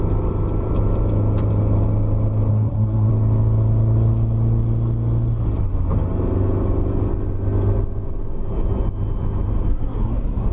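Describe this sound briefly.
Honda S2000's HKS-supercharged four-cylinder engine running hard on a track lap, heard from inside the cabin. Its note holds steady between a few steps in pitch as the driver works the throttle.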